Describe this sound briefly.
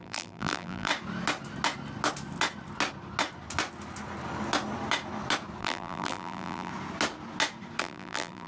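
Hand hammer striking red-hot steel rebar on a steel post anvil.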